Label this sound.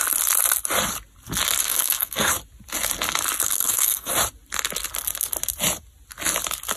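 slime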